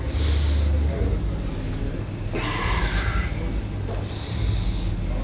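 A bodybuilder's forceful breaths as he pulls a resistance band to pump up: three sharp, hissy exhalations about two seconds apart, over a steady low background hum.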